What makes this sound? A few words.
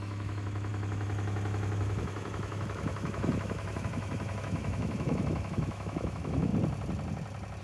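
engine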